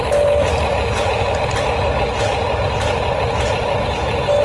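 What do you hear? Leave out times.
A 1:20 RC flatbed truck's sound module plays a simulated truck engine running steadily.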